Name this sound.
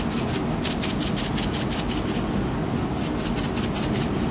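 sprinkles shaker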